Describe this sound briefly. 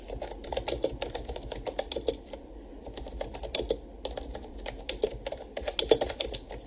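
Typing on a Mofii Sweet wireless keyboard with round typewriter-style keycaps.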